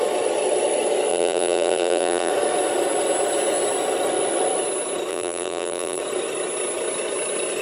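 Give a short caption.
Radio-controlled CAT 953 track loader model running with a steady engine-like drone as it crawls up onto a lowboy trailer.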